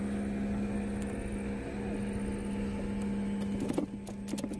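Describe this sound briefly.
A boat engine running steadily.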